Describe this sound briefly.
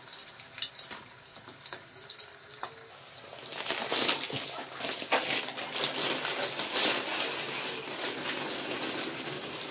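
Potato sticks deep-frying in a pot of hot oil.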